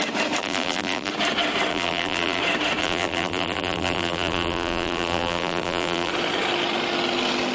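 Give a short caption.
Electric garden shredder running steadily while leafy branches are fed into its hopper and chipped.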